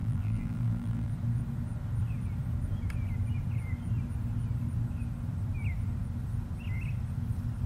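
Steady low hum of nearby lawn mowers, with short high chirps from birds scattered through it and a faint, even high-pitched ticking.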